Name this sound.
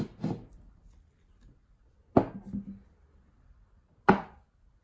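aerosol spray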